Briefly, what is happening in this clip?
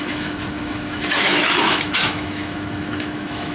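Hands handling a paper towel.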